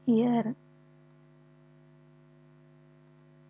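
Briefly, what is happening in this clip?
Steady electrical hum in the recording: a constant low buzz made of several fixed tones.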